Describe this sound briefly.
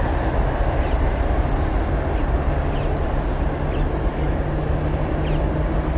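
Jet airliner engine noise: a steady low rumble.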